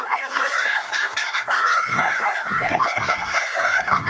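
Several people laughing and shrieking over one another, with high-pitched excited voices.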